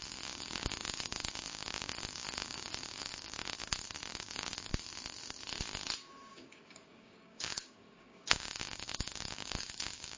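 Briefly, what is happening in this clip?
MIG welder arc crackling as a continuous seam is run on thin sheet steel.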